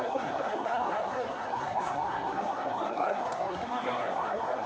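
Emergency vehicle siren on a fast yelp, a rising wail repeating several times a second, over the noise of a large crowd.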